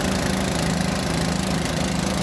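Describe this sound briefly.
Engine of a small water-well drilling rig running steadily at constant speed, with a fast, even pulse.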